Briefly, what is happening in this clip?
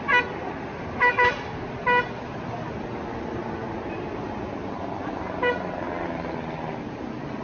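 Vehicle horns giving short toots.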